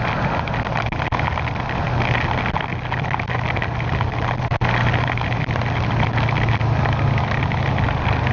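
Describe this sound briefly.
Kawasaki ER-6n parallel-twin motorcycle engine running while riding in heavy rain, mixed with a steady hiss of wind and wet road.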